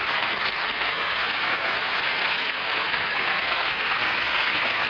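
Studio audience applauding steadily: dense, even clapping from many hands.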